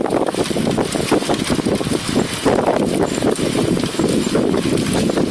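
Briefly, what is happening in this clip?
Wind buffeting the microphone of a camera on a moving bicycle, mixed with rumble and rattle from riding over the road. It is loud and uneven, without a steady tone.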